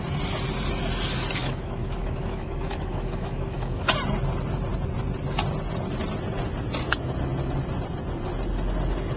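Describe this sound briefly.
Car engine and road noise heard from inside the cabin while driving: a steady rumble with a faint even hum.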